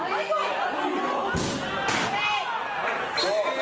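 Several voices shouting and calling over one another at an outdoor football match, with a single hard thud about one and a half seconds in.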